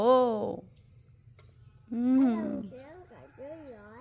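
Speech only: voices talking with a pause of about a second after the start, and a child's high voice near the end.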